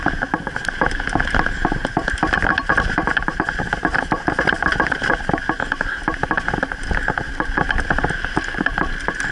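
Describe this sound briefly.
Mountain bike rolling fast down a bumpy dirt singletrack: a steady high buzz with a dense clatter of small knocks and rattles as the bike rides over the ruts.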